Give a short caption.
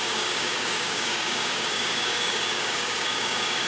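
Hoover canister vacuum cleaner running steadily with a high motor whine as it sucks debris off carpet, with a few brief knocks.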